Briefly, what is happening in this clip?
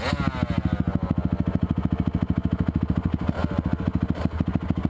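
Dirt bike engines idling with a steady, fast pulsing beat.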